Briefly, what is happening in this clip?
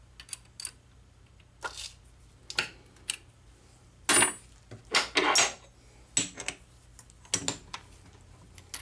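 Small metal lathe parts being handled by hand, with scattered clicks, scrapes and rubbing of metal on metal.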